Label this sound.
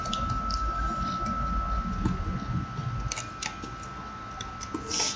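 computer keyboard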